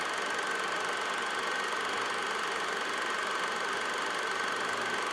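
Film projector running: a steady, unbroken mechanical whir and hiss with a thin high whine, part of the old-film effect laid under the end titles.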